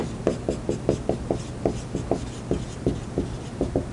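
Dry-erase marker writing a word on a whiteboard: a quick run of short strokes, about five a second.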